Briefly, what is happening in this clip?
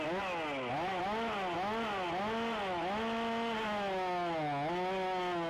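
Two-stroke chainsaw in a timed log-cutting run.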